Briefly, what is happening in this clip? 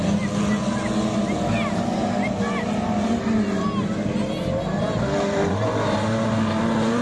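Engines of a pack of small hatchback stock cars racing on a dirt track, several at once, their pitch rising and falling as they rev up and lift off.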